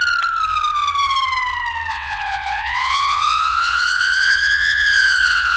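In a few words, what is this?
siren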